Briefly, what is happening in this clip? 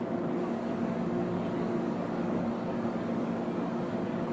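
MTR Kwun Tong line M-train (modernised Metro-Cammell EMU) heard from inside cab car A213, running at a steady speed between stations. Wheels on rail make a steady rumble under an even hum that holds its pitch.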